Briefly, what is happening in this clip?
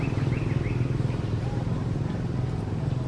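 Small motorbike engine running steadily and slowly fading away.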